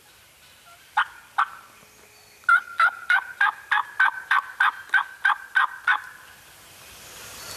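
Turkey calling: two single sharp notes, then a quick even run of about a dozen notes at about four a second.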